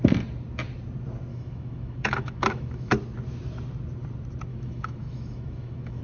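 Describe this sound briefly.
Small metal parts and hand tools clicking and clinking during work on a fryer's contactor box.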